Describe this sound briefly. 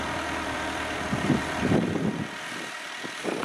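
Kubota B7800 compact tractor's three-cylinder diesel running steadily, driving a PTO post-hole auger on the three-point hitch.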